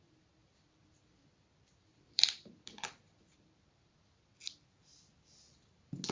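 Scissors snipping a yarn tail, two sharp snips about half a second apart in the middle, then a fainter click. Near the end there is a longer, louder noise of handling.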